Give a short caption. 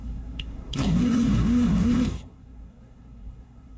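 Vacuum pump of an electric desoldering gun buzzing with a wavering pitch and a rush of suction.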